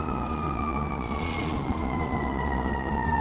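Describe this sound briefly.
A siren wailing.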